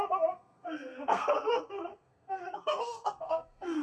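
Two men laughing loudly in three bursts, with short pauses for breath between them.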